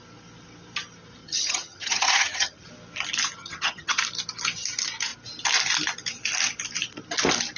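Parchment paper crinkling and rustling as it is handled, in a run of short, irregular crackles starting about one and a half seconds in, with a louder crumple near the end.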